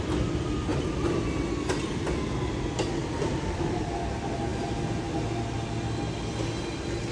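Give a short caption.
R160B subway train with Siemens propulsion pulling into a station and slowing: the propulsion whine slides down in pitch over a steady rumble of wheels on rail, with a few sharp clicks from the track.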